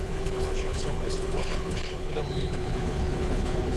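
Inside a moving city bus: a loud low rumble from the drive, with a steady whine held at one pitch.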